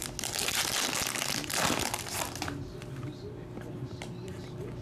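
Foil wrapper of a 2020 Panini Select soccer card pack torn open and crinkled by hand for about two and a half seconds, then a few faint ticks and rustles as the cards are handled.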